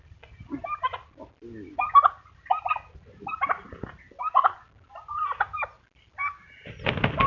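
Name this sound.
turkey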